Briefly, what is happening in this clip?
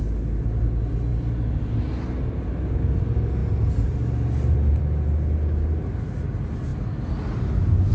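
Inside a moving car's cabin: a steady low rumble of the engine and the tyres on the road, with a low drone that swells a little a few times.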